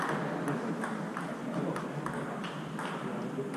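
Table tennis rally: a series of sharp, irregular clicks of the celluloid or plastic ball striking the bats and bouncing on the table.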